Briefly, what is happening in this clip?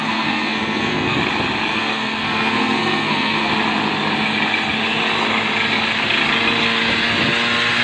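Motorcycle engine driving the propeller of a homemade light aircraft, running steadily.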